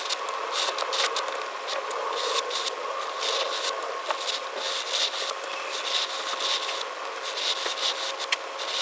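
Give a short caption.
Metal flex nib pen scratching faintly across paper in many quick, short strokes.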